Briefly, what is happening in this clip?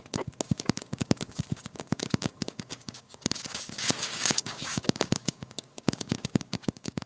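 Rat scratching and scrabbling: a rapid run of dry clicks and scrapes.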